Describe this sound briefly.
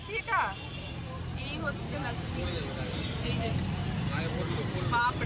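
Street traffic.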